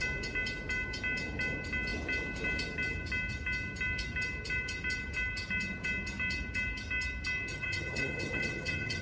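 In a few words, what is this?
freight train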